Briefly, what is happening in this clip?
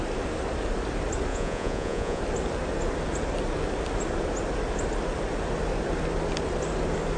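Steady low rumble of distant engines.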